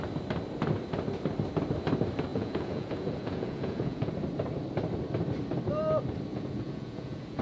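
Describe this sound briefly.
Cargo pallet rattling and clanking over the metal roller conveyors of a C-130J Super Hercules cargo floor.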